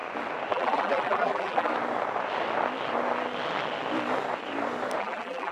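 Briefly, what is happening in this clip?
KTM 350 EXC single-cylinder four-stroke dirt bike engine under way, heard from the rider's helmet, its pitch rising and falling again and again as the throttle opens and closes.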